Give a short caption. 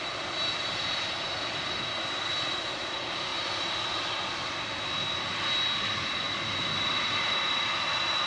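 Boeing 747-400's four jet engines running at low power as the airliner taxis: a steady jet rumble with a high whine held at one pitch.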